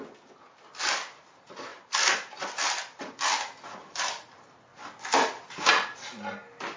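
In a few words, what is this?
wood splitting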